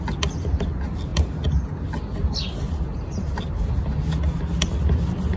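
Small clicks and taps of fingers working parts into a plastic side-mirror housing, over a steady low rumble. A short high chirp sounds a little before the middle.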